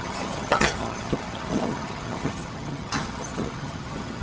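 Metal tongs clacking against steel trays and a wire cooling rack, with a few sharp clacks: one at the start, one just under a second in, and one about three seconds in, over steady background noise.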